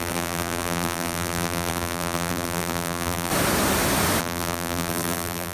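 Small waterfall pouring over rock, heard close up as a loud, even rushing of water. It swells in at the start and stops abruptly near the end.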